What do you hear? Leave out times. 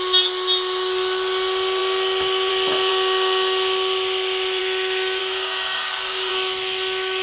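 Dremel rotary tool running steadily at high speed with a high hiss as it sands the cut edges of resin building walls.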